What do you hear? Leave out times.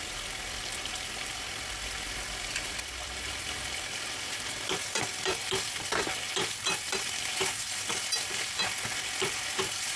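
Sliced courgette, onion and carrot sizzling steadily in a frying pan.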